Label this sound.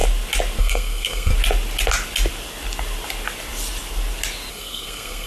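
spatula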